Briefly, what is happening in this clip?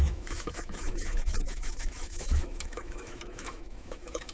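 Cloth rubbing over the covered case of a Roberts RIC1 portable radio as it is polished.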